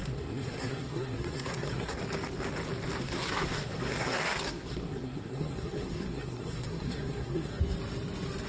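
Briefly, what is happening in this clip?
Busy street background noise: a steady traffic rumble with a constant hum.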